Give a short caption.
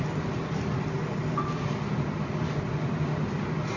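A steady low hum with faint background noise, even in level throughout, with no distinct gulps or slurps standing out.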